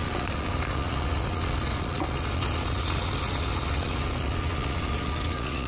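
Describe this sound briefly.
Steak sizzling steadily on a hot indoor electric grill plate, over a steady low hum, with a few faint clicks.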